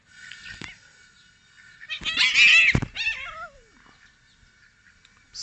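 A cat's loud yowl, a little over one and a half seconds in, lasting about a second and ending in a falling tail.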